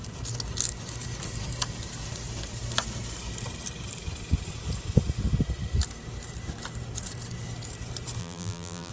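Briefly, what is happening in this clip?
Razor-blade scraper rasping in short, scratchy strokes across vinegar-wetted window glass, scraping off baked-on calcium film, over a steady low hum.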